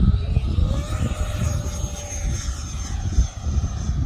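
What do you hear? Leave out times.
Electric ducted fan of an E-flite F-15 Eagle 64 mm RC jet whining as it flies past.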